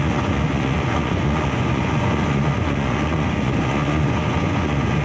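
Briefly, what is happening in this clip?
Honda CG 125's single-cylinder four-stroke engine running steadily at cruising speed, mixed with wind noise on the microphone.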